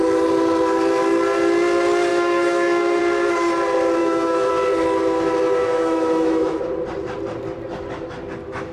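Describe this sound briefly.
Passenger cars of a steam train rolling past.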